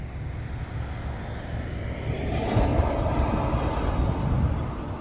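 A passing vehicle's noise swells to a peak about three seconds in and then eases off, over a steady low rumble.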